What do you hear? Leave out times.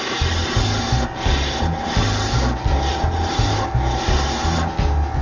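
Spindle roughing gouge cutting a spinning wooden sleeve on a wood lathe: continuous rough scraping of the cut, broken by a few brief gaps as the gouge lifts off the wood.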